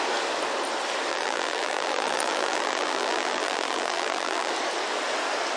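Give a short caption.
Steady rush of a shallow river running fast over a gravel and cobble riffle, even and unbroken throughout.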